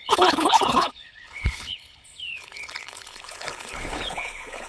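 A loud burst of wet, splashy noise, then a single sharp click and a softer stretch of wet rustling, with a few short high chirps scattered through it.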